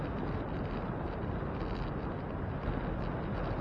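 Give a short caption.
Wind noise on the microphone of a camera on a moving bicycle: a steady low rushing sound with no clear tones.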